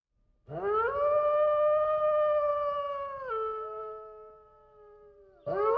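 Wolf howling twice. The first long howl rises in about a second in, holds steady, then drops in pitch and fades out. A second howl starts near the end.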